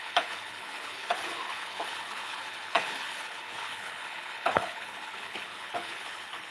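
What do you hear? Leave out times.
Minced soya chunks frying in a non-stick kadai with a steady sizzle.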